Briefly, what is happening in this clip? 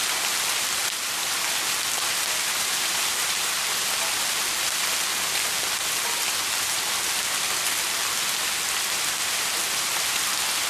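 Steady rain falling.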